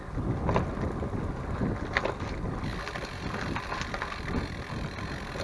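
Wind buffeting the microphone on a moving bicycle, a gusty low rumble, with a few light clicks about a half and two seconds in.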